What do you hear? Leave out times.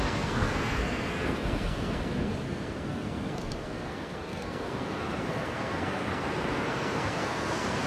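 Sea surf washing against a lava-rock shoreline, mixed with wind on the microphone.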